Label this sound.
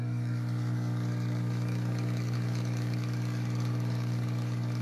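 battery charger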